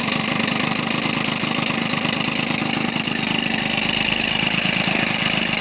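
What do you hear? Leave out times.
Weedeater Featherlite 25cc two-stroke string-trimmer engine, converted for an RC plane with a gutted muffler and welded-on exhaust pipe, idling steadily while turning a propeller. It runs very smooth.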